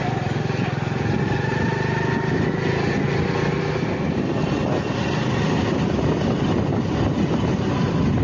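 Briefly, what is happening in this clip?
Small vehicle engine, most likely a motorcycle, running steadily as it rides along a rough, broken road, with wind and road noise.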